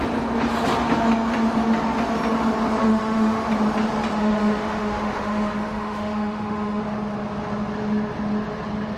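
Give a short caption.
Loaded coal train passing.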